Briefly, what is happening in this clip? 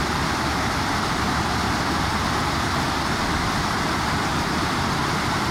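Shallow mountain river rushing over a stepped weir and rocky rapids: a steady, even rush of white water.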